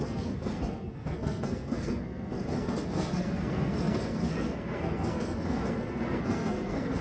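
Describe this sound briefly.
Freight train of open box wagons behind a TRAXX electric locomotive passing at close range, its wheels clattering over the rail joints.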